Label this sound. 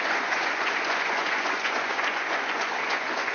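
applause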